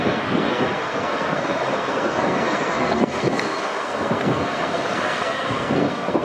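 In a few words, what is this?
jet engine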